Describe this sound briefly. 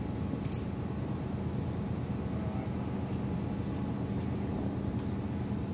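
Crane engine running steadily with a constant low hum while it lowers a cut concrete beam section, a few faint clicks over it.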